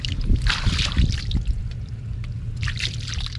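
Irregular splashing and sloshing of shallow water, as hands or feet work through wet ground, with a few sharp clicks and a steady low rumble underneath.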